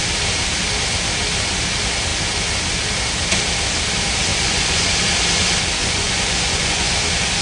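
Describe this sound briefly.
A steady wash of noise with faint held tones underneath: a droning noise passage in a post-rock/screamo album track. The noise thickens and thins.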